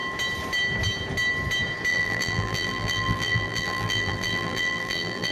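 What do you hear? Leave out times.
Narrow-gauge steam locomotive's whistle.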